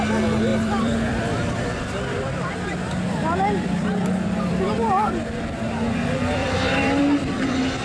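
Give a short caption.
Engines of two circuit racing cars, a 1996 Renault Laguna BTCC touring car and a BMW E30 Group H hillclimb car, running at racing pace.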